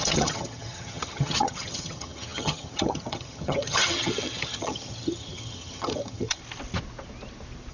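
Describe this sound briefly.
Casting and retrieving from a small fishing boat.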